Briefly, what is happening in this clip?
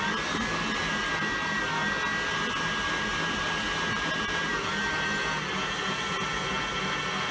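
Electric stand mixer running steadily, beating sweet potato pie batter in a glass bowl, with a steady hum and a high motor whine that dips slightly in pitch a couple of times.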